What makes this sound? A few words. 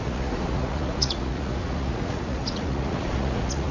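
bird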